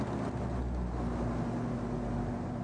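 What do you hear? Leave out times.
Barn ventilation fans running with a loud, steady hum and rush of air, pulling the suction that swings the gravity ceiling inlet's lid open.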